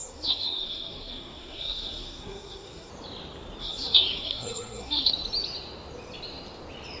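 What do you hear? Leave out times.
Birds chirping and singing: many short, high calls and trills overlap over a steady background hiss.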